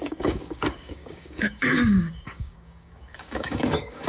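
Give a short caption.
Glass bottles, jars and cans knocking and clinking against each other and the refrigerator door shelves as they are moved around, in a series of separate clicks and clunks.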